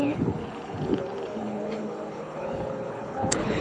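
City street ambience: a steady hum of traffic with faint voices mixed in.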